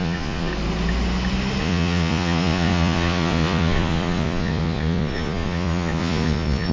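Diesel engine of a rear-loading garbage truck pulling away and running along the street, its pitch rising as it accelerates. A short, sharp burst of the air brakes comes about six and a half seconds in as the truck comes to a stop.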